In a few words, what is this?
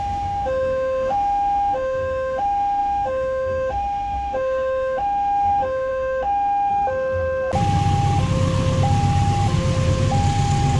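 level crossing alarm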